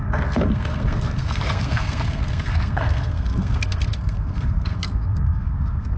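Splashing and clatter of a landing net being worked through the water beside a kayak as a hooked fish is netted, with scattered sharp knocks and clicks of gear against the hull. A splash stands out about half a second in, and a low rumble under it all drops away near the end.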